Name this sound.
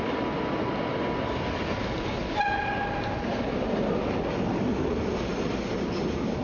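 train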